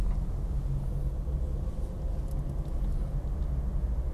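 Steady low rumble of a vehicle moving along a road, with no sudden events.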